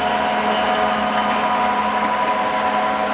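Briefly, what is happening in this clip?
Steady running noise of Southern Pacific six-axle diesel freight locomotives, heard through the trees from a moving car, mixed with the car's own road noise.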